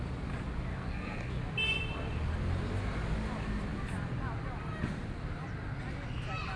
Yongkang Park, Taipei City - Holiday in the Park
Holiday in the Park, A lot of tourists, The sound of children playing games
Sony PCM D50+ Soundman OKM II